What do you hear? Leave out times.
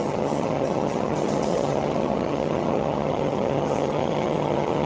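Cabin running noise of a Bombardier MOVIA C951 metro train travelling between stations: a steady rumble and hum, with a few faint clicks here and there.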